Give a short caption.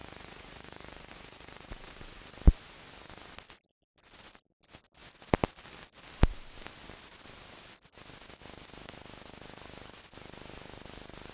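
Steady hiss and static with about eight sharp, loud clicks and pops scattered through it, and two brief drop-outs to silence. This is surface noise with no recorded sound, typical of a mute archive film transfer.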